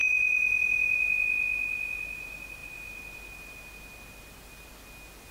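A single high-pitched, bell-like chime tone ringing out after one strike and fading away over about four seconds.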